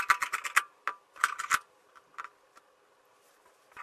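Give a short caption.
Scissors cutting through thin underwear fabric.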